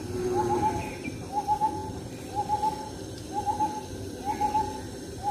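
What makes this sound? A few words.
bird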